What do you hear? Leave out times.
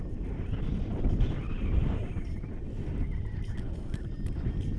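Rushing wind buffeting the microphone of a tandem paraglider in flight.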